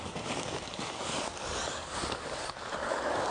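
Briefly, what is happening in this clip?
Humichar pellets pouring from a bag into the plastic hopper of a 3-point electric broadcast spreader.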